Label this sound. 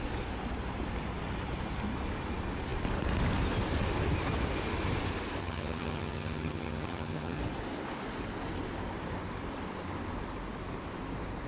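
river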